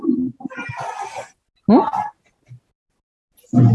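A short vocal call sweeping steeply upward in pitch about two seconds in, among fainter scattered sounds, with a brief low voiced sound near the end.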